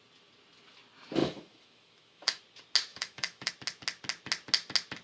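A kneaded eraser dabbed quickly and repeatedly onto drawing paper to lift graphite off a highlight, making light taps about five or six a second that start about two and a half seconds in. A single soft knock on the paper comes just before them.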